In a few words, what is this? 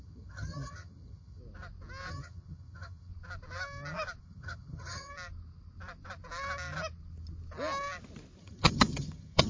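goose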